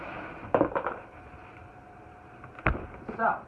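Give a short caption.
Handling noise from a large cardboard box: a few knocks and rubs.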